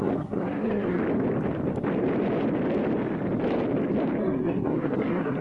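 Wind blowing across the camera's microphone: a loud, steady rushing noise.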